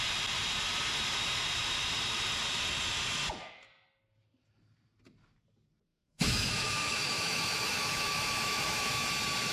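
Pneumatic air ratchet running in two long bursts: a steady hiss of exhaust air with a high whine, stopping for about two and a half seconds in between. It is spinning off the exhaust manifold nuts on a Nissan KA24E engine.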